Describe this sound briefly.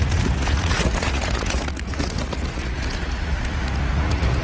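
Autorack freight cars rolling past close by: a steady rumble of steel wheels on rail, with scattered clicks and rattles from the passing cars.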